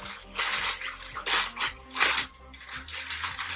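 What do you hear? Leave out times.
Clear plastic packaging bag crinkling and rustling in irregular bursts as it is handled and opened.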